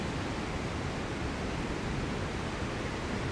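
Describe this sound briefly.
Waterfall and flooded, muddy river rushing through a rock gorge: a steady, unbroken rush of falling and churning water.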